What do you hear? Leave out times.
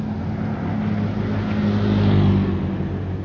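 Road traffic.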